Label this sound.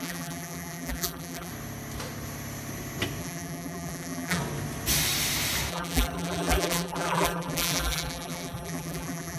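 canning machine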